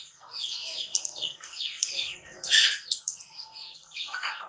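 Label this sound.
bird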